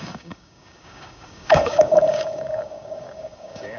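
A thrown chunk hits the thin ice of a frozen lake with a sharp smack about two seconds in, then a smaller second hit. The ice rings on with a steady, eerie tone that fades over about two seconds.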